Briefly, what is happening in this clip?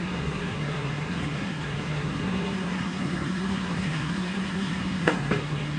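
Kubota compact tractor's diesel engine running steadily at low revs.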